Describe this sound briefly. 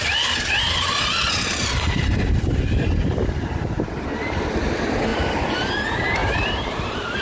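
Traxxas Slash 4X4 RC truck's electric motor and drivetrain whining as it drives on asphalt. The pitch rises and falls again and again with throttle and speed.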